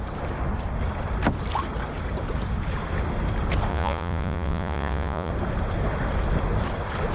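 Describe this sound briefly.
Wind from a force 3–4 breeze buffeting the microphone over water splashing and lapping around a sea kayak under paddle, with scattered short splashes and drips.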